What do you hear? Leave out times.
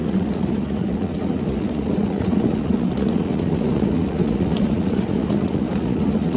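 Steady rain falling on a car's windshield and roof, heard from inside the car: a constant low rumble with faint scattered drop taps.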